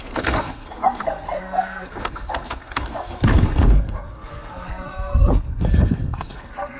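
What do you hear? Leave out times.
Cattle mooing, three long calls.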